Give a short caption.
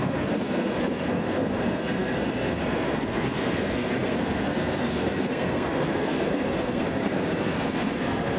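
CSX freight train's covered hopper cars rolling steadily past, with a continuous rumble and clatter of steel wheels on the rails.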